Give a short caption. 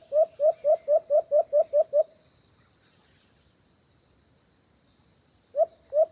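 White-eared brown dove calling.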